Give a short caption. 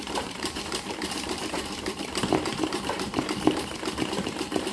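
Sewing machine stitching continuously at speed for free-motion embroidery, the needle making a fast, even clatter as the hooped towel is moved by hand.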